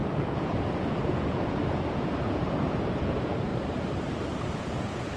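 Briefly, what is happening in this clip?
Shallow river water rushing steadily over rocks.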